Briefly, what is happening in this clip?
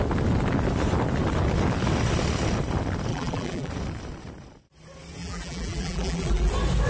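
Honda TMX 125's single-cylinder four-stroke engine running hard at about 120 km/h, mixed with heavy wind rush on the microphone.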